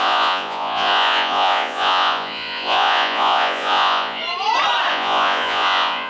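A group of young people shouting and cheering together in loud swells about once a second, with one rising whoop a little past the middle.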